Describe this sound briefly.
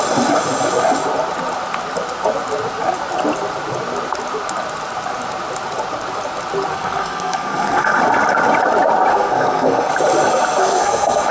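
Scuba regulator breathing underwater.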